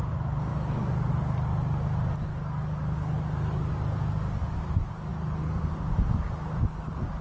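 Steady low mechanical hum, like a running motor or engine, with no speech.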